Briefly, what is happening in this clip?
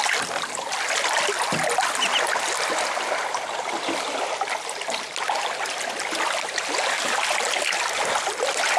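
Water trickling among shoreline rocks, with scattered short clicks through it.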